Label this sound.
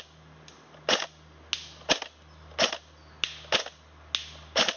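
airsoft gun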